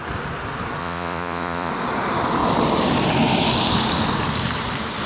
Sound effects > Vehicles
tampere car26
automobile, car, vechicle